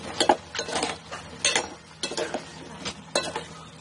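A spoon clinking and scraping against a metal rice-cooker pot as chunks of raw papaya and pork are stirred, in irregular knocks.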